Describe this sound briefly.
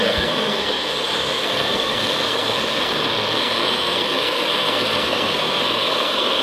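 Radio-controlled Mercedes-Benz Arocs model truck running.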